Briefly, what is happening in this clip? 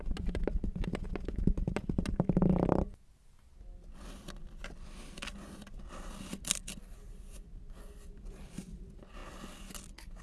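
Kinetic sand crunching and crackling as it is pressed down into a glass with a bamboo muddler.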